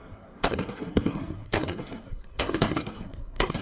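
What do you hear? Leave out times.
Spike Tactical AR-15 rifle in 5.56 with a muzzle brake firing single semi-automatic shots, about seven at uneven spacing, each sharp crack trailing off briefly.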